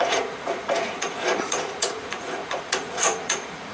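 Light metallic clicks and ticks from a drill press chuck being worked by hand to change the bit, with the sharpest clicks about two seconds in and again near three seconds.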